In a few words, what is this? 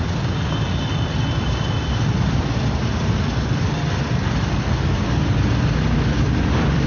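motorbike engine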